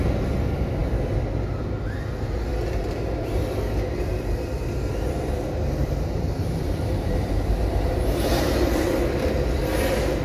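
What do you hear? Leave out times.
Electric RC drift car driving and sliding on concrete.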